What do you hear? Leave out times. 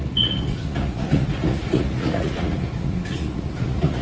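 Metal spoon stirring in a plastic pitcher of Kool-Aid: faint, irregular knocks and clicks against the pitcher.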